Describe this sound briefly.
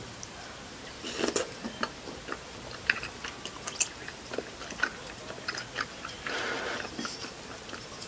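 Close-up eating sounds: chewing rosé tteokbokki rice cakes, with scattered small clicks of chopsticks and tableware.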